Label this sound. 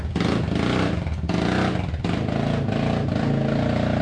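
ATV engine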